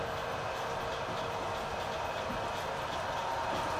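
Long-distance passenger train running: a steady rumble with a faint hum and no distinct wheel clicks.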